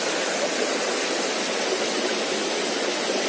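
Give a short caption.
A small stream rushing steadily over a shallow rocky cascade into a pool.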